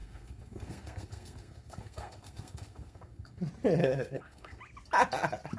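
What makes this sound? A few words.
guinea pig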